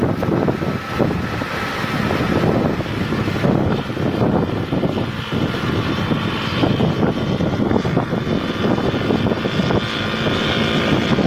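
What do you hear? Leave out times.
Wind buffeting the microphone of a moving motorcycle, over the steady drone of its engine running at cruising speed.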